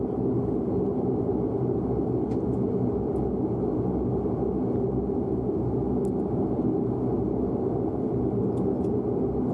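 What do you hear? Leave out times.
Dash 8 Q400's Pratt & Whitney PW150A turboprop and six-bladed propeller at ground idle, heard from inside the cabin as a steady hum made of several low tones.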